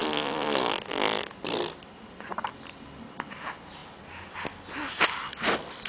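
Baby blowing a raspberry: lips and tongue buzzing in a long wet sputter at the start, then shorter sputters.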